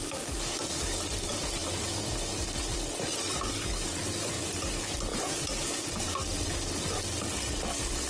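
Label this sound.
frying food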